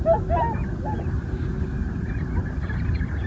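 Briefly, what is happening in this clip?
Marsh ambience of scattered faint bird calls.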